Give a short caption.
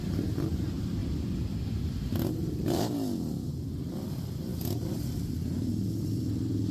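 A mass procession of motorcycles riding past at low speed, many engines running together in a continuous drone. Individual bikes rev up in turn several times as they pass.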